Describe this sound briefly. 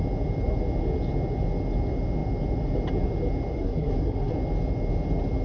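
Cabin noise inside a McDonnell Douglas MD-88 at taxi idle: steady rumble of its rear-mounted Pratt & Whitney JT8D engines.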